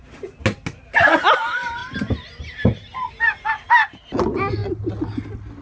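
Two quick sharp smacks, then a high-pitched shriek, a third smack, and short bursts of laughter.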